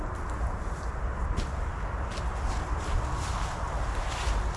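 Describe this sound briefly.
Footsteps of a walker crossing grass and leaf litter, heard as faint scattered crunches over a steady low rumble.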